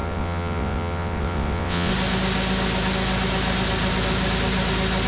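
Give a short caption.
Heavy farm machinery running steadily, heard in spliced-together clips.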